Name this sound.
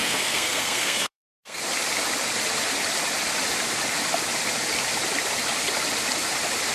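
stream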